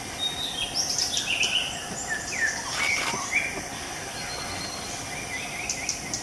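Forest birds calling with short chirps and gliding whistles over a steady hiss of insects, busiest in the first half; a few short sharp clicks about two and a half seconds in and again near the end of the calls.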